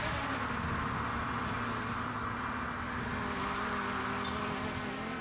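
A small aircraft flying overhead makes a steady droning hum whose pitch wavers slightly. The hum slowly fades.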